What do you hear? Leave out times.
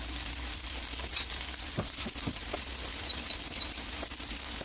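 Tofu and ground-beef patties sizzling steadily in oil in a nonstick frying pan, with a few sharp knocks of the spoon and spatula against the pan as the mixture is spooned in and pressed flat.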